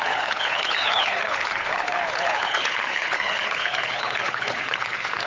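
Golf gallery applauding a holed par putt: steady clapping from a crowd, with faint voices among it.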